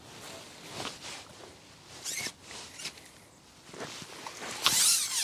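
Fishing tackle being handled while a small fish is landed: a sharp click at the start, soft rustling, and a short, loud squeaky rub about five seconds in.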